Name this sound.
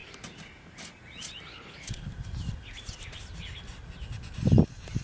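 scraper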